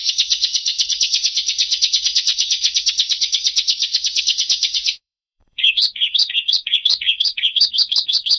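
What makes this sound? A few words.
bird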